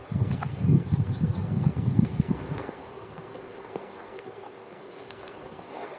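Goats munching and tugging at the branches of a fir Christmas tree: a low, rustling, crunching sound for about the first three seconds, then quieter.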